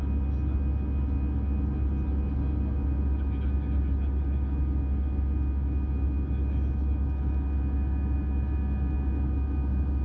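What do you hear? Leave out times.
Cabin noise of an Airbus A320 climbing out after takeoff, heard from a window seat beside the wing: its CFM56 jet engines at climb power make a steady, deep rumble with several steady humming tones on top.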